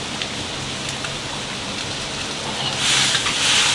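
Spicy maoxuewang broth boiling hard in a wok over a high gas flame, a steady bubbling hiss with faint ticks. About three seconds in it gets louder for a second as a ladle stirs through the broth.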